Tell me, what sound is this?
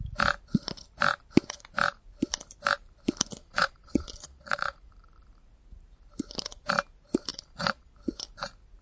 Hand pump oil can squirt 01
Recorded on a Zoom H1n recorder. I squeeze the handle on the oil can and it sputtered oil out.
Spout, Lubricants, Oiler, Grease, Gun, Metal